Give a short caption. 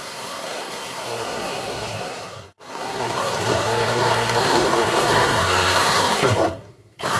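Half-inch electric drill boring half-inch holes up through a pickup truck's bed floor from underneath. It runs in three spells with short stops between them.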